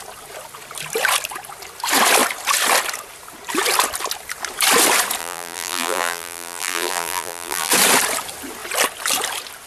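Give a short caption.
Small lake waves lapping against rocks.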